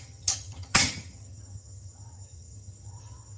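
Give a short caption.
Gas stove burner being lit.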